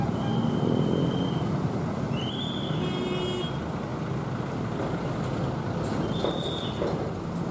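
KAI Commuter electric train running toward the listener on the track: a steady rumble of wheels and motors, with a few short high tones laid over it.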